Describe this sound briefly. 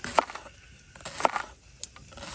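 A knife slicing a peeled onion into rings on a wooden cutting board.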